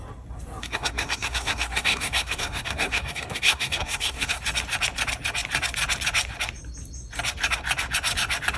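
Scratch-off lottery ticket's latex coating being scraped off with a small tool: rapid, rhythmic back-and-forth scraping strokes, pausing briefly about six and a half seconds in before a second run.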